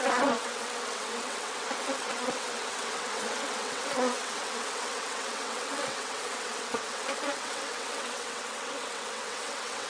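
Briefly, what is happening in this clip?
Many feral Africanized honey bees buzzing around their nest, a defensive colony.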